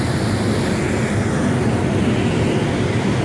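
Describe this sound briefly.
Loud, steady rush of water blasting out through the open floodgates of a dam and spraying against rock.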